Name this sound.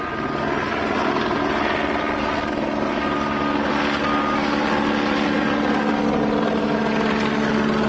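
aircraft engine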